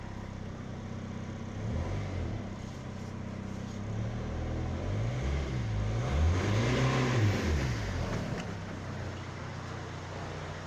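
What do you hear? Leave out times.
Renault 1.9 dCi F9Q750 four-cylinder turbodiesel catching just after a start and idling.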